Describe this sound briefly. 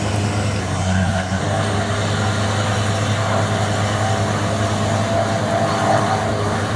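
Engine of a Volvo BV202 tracked amphibious vehicle running steadily as the vehicle wades through flood water, heard from a distance as a low, even hum.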